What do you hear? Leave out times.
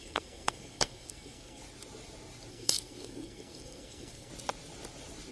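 Small ripe Passiflora foetida fruits being split open by hand, with the wet seed pulp dropped onto a banana leaf. A handful of short sharp clicks and soft wet squishes.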